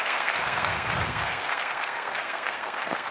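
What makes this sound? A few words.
applause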